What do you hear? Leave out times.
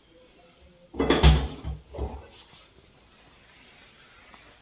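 Aluminium-framed kitchen cabinet doors being pulled open.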